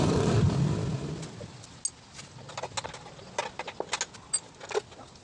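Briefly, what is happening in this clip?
Light metal clicks and clinks of hand tools and a steel bearing and pulley being handled while a grass chopper's knife-rotor shaft is fitted.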